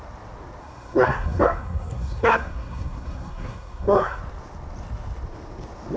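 A dog barking five times at uneven intervals, with a low rumble under the first few barks.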